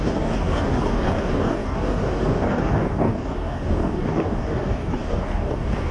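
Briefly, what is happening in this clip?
Motorcycle ridden fast on a sandy dirt track: engine running steadily under heavy wind buffeting on the camera microphone.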